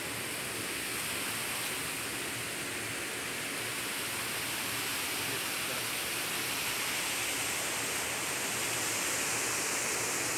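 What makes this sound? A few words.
water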